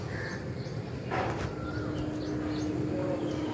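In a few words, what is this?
bird ambience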